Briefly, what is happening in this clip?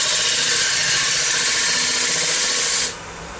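A turning tool cutting a large plane-wood bowl blank spinning on a wood lathe.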